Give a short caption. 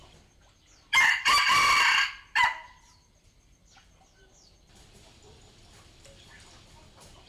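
Red junglefowl rooster crowing, a decoy call used to lure wild junglefowl.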